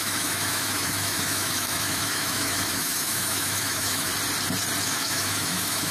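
Steady sizzle of flour-dredged fish pieces frying in hot oil in a skillet, with grated carrot frying in a second pan.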